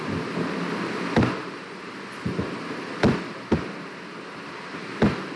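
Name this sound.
microphone noise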